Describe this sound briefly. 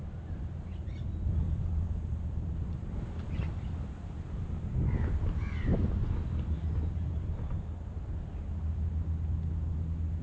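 Wind noise on a handheld camera's microphone, a steady low buffeting.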